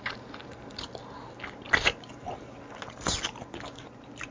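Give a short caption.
Close-miked mouth sounds of a person eating raw deep-sea shrimp sashimi: soft wet chewing and smacking with scattered sharp clicks.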